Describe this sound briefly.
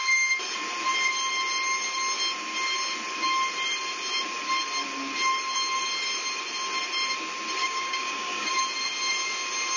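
CNC router spindle running with a steady high whine while its bit cuts into hardwood, over a continuous hiss of cutting.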